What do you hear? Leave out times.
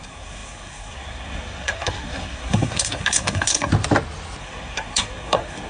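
Hand ratchet wrench clicking in irregular runs as it works the upper strut-mount nuts loose, with sharp metal clinks of the socket and extension.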